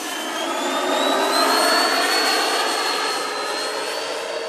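Schübeler HDS 120 mm electric ducted fans of a 1/19-scale Airbus A350 model airliner flying past, with a high whine over a rush of air. The whine climbs in pitch over the first two seconds. The sound is loudest about two seconds in, then eases off.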